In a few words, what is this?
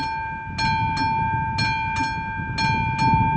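crossing bell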